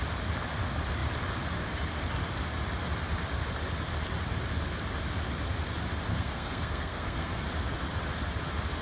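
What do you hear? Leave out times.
Fountain water jets spraying in a steady hiss over a low rumble, with people talking.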